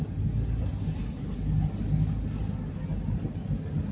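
Car engine and tyre noise heard from inside the cabin while driving slowly along a street: a steady low rumble. A brief bit of voice near the end.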